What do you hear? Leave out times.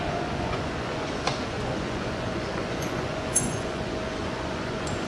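Glass test tubes and droppers clinking and tapping against a wire test-tube rack: a scatter of sharp light clicks, a few at a time.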